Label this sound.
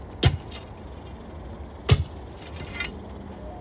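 digging bar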